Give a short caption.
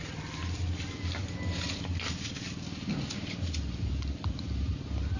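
Dry coconut husk fibres rustling, crackling and tearing as they are handled and packed to kindle a fire in a metal pan, with scattered sharp crackles over a low, uneven rumble.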